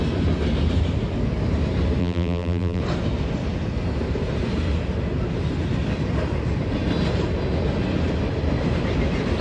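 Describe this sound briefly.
Freight train of boxcars, tank cars and covered hoppers rolling past, steel wheels clacking over the rail joints.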